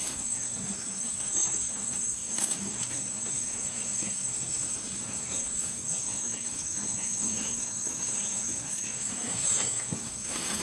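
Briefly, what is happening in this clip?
Forest insects keep up a steady, high-pitched two-note drone. Over it come irregular rustles, snaps and knocks of someone pushing on foot through swampy undergrowth and leaf litter, with the loudest knocks a few times in short clusters.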